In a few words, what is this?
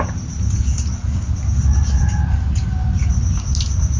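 insect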